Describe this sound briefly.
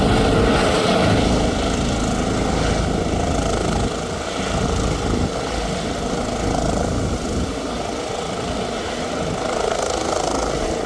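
Airbus H145 twin-turbine helicopter hovering low, its rotor and engines making a loud steady noise.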